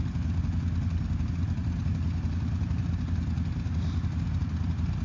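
Can-Am ATV engine idling steadily, a low even rumble that does not rev.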